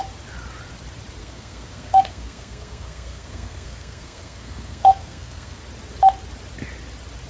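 Phone keypad beeping as a number is dialled: four short tones, unevenly spaced, each a separate key press.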